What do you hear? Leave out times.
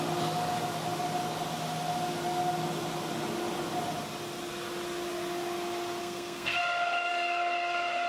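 Large CNC router running.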